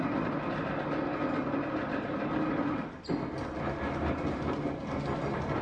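1897 Whitcomb eight-foot metal planer running on belt drive, its table travelling under the tool head with a steady mechanical clatter of gears and belts. About halfway through the sound dips briefly with a short high squeak, then carries on.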